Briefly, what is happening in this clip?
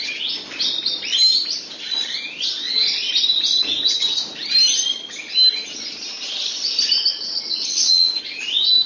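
Nightingale singing: a continuous rush of fast, varied phrases.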